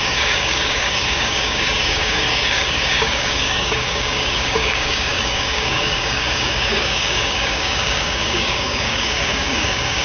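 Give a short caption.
Small battery-powered Flawless facial hair remover running with a steady whir as it is held against the skin.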